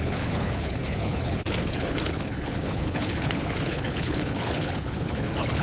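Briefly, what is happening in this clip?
Steady low rumble inside a coach driving on a gravel road: engine and tyre noise from the unpaved surface fill the cabin, with faint passenger voices in the background.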